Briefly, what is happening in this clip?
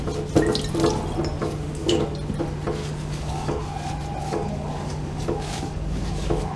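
Tap water running into a stainless-steel sink while a glass vase is rinsed and wiped with a cloth, with scattered clinks and knocks of glass against the steel. A steady low hum runs underneath.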